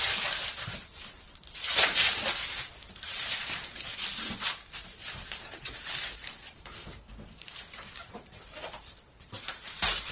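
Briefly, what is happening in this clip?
Black plastic packaging rustling and crinkling in irregular bursts as it is cut with scissors and pulled off a cardboard box.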